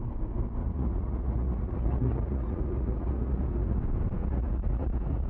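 Steady, loud rumble of a vehicle on the move, with the sound mostly low-pitched and unbroken.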